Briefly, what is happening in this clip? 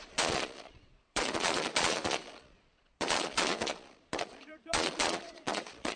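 Rifle fire from several shooters on a firing line: sharp shots in quick, overlapping strings with short pauses between volleys.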